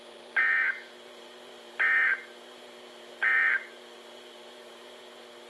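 EAS end-of-message code from a Midland 13-907 NOAA weather radio: three short bursts of buzzy data tones about a second and a half apart, signalling the end of the Special Marine Warning broadcast. A steady low hum from the radio runs underneath.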